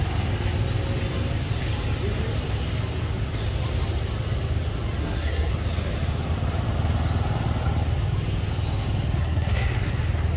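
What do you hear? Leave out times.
Steady low engine-like rumble.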